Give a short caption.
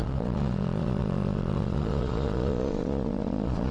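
Motorcycle with an aftermarket Akrapovic exhaust riding on the road.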